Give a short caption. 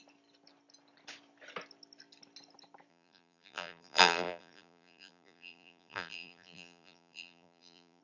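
Dog eating dry kibble from a plate: scattered small crunches and clinks of food and teeth against the plate, with a few louder mouthfuls.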